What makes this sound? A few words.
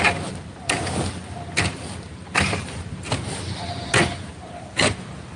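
hoe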